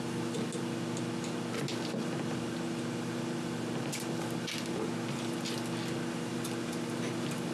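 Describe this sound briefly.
Side cutters snipping thin motor wires, heard as a handful of faint, sharp, scattered clicks over a steady low hum.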